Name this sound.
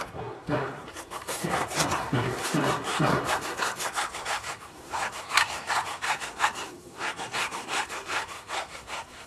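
woodworking machine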